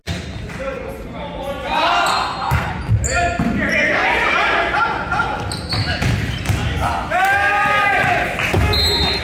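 Volleyball being struck and bouncing on a gym floor during a rally, several sharp hits, amid players and spectators talking and shouting in a gymnasium. A loud drawn-out shout rises over the rest near the end.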